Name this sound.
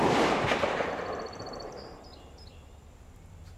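rifle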